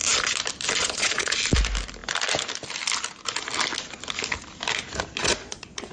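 Hockey card fat pack wrapper being torn open and crinkled in the hands, with rapid crackling throughout. One sharp knock, the loudest sound, about one and a half seconds in.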